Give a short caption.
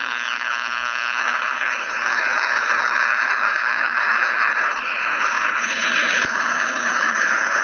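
Radio static.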